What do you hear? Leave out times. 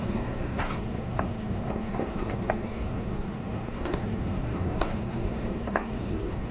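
Oil sizzling faintly as small bread gulab jamun balls deep-fry in a miniature aluminium pot, with scattered sharp clicks and ticks as a tiny slotted spoon turns them.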